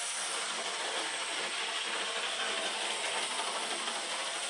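Small OO gauge model locomotive running around the layout at full speed, its electric motor and wheels on the track making a steady, noisy whirr.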